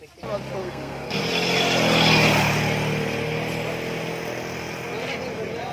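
A motor vehicle passing along the road, its engine growing louder to a peak about two seconds in and then slowly fading, with a crowd talking.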